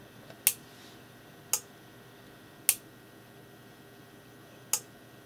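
Relays clicking over inside a Vitals Rs 100k relay-type automatic voltage regulator as it switches its transformer taps: four sharp clicks about a second apart, the last after a longer gap.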